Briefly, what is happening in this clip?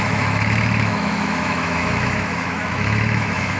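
Tractor engine running steadily under load, driving a Celikel single-row forage harvester as it chops a standing crop for silage.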